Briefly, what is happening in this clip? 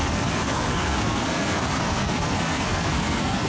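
Surf breaking on a beach, a steady wash of noise, with wind buffeting the microphone in a low, choppy rumble.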